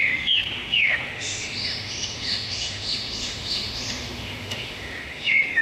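Birds chirping: a dense, continuous run of short, high, arched chirps from several birds, a little louder just after the start and again near the end.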